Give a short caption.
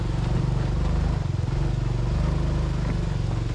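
Honda 125cc motorbike riding over a loose gravel and rock track, its small engine running under heavy wind buffeting on the camera microphone, with stones rattling.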